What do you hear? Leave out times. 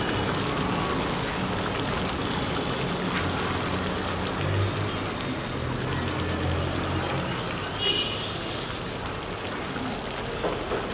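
A faint, steady watery sound of liquid.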